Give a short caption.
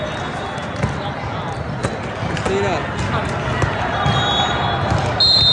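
Many overlapping voices of players and spectators in a large hall, with volleyballs being struck and landing in sharp smacks.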